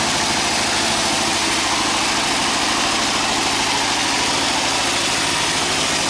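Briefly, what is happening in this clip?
Engine-driven sawmill machinery running steadily.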